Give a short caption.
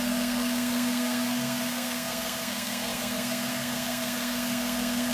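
A steady low hum at one even pitch.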